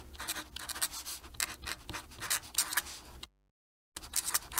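Fountain pen nib scratching across paper in quick cursive strokes. The strokes stop dead about three and a half seconds in and start again about half a second later.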